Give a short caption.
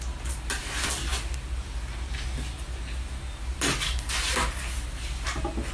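Cardboard box being opened by hand: a blade cutting along the top.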